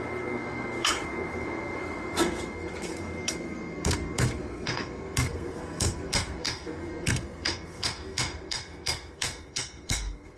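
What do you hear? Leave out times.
Hammer blows on the steel of a knife blade being forged, each with a short metallic ring. Two single strikes come over a steady hum.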